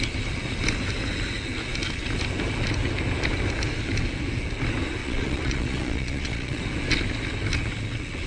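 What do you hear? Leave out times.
Wind buffeting the microphone and mountain bike tyres rolling over a dirt trail, a steady rumble, with a few sharp clicks and rattles from the bike.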